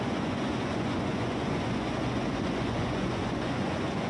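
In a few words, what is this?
creek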